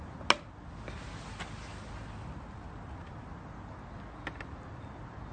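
Outdoor background rumble with no vacuum motor running, broken by one sharp click about half a second in and a few faint ticks later.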